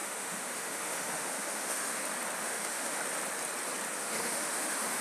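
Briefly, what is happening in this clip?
Muddy floodwater rushing and churning steadily down a creek swollen by heavy rain.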